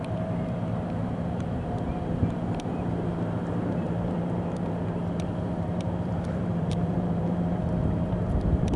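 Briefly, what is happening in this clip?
Steady engine drone holding one pitch, under a haze of wind-like noise.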